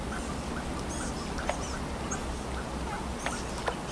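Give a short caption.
Birds calling over a calm lake.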